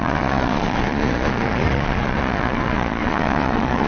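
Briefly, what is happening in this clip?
Road traffic on a city street.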